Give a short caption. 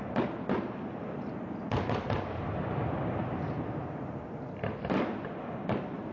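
Aerial firework shells bursting in quick succession.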